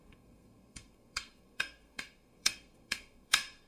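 Sharp clicks, about two a second from about a second in and loudest near the end, as a steel bolt that is sticking is wiggled and forced through a 3D-printed plastic caster housing and its plastic spacers.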